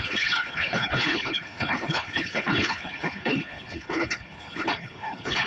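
Passenger railcar in motion, rattling and clanking: a steady run of irregular knocks and rattles from the coach and its wheels on the track.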